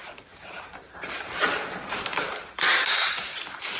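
Hands handling parts and wiring inside a foam model jet's fuselage: faint rustling, with two sharp clicks close together about three seconds in.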